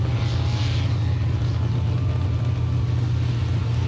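Mud-racing truck's engine running at low revs, a steady low rumble.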